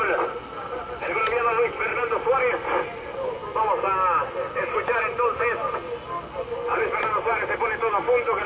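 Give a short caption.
Speech over a narrow, telephone-quality remote broadcast line, thin and muffled, running on with short pauses.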